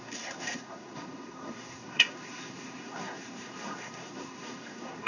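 Kitchen utensils knocking and clinking on a counter and dishes during pizza making: one sharp click about two seconds in, then two more close together near the end, over a faint steady background hum.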